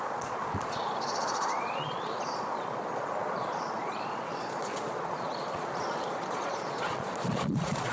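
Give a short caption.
Footfalls of a Briard puppy running on garden grass, over a steady outdoor hush with a couple of short bird chirps.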